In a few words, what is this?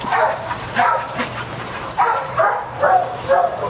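dog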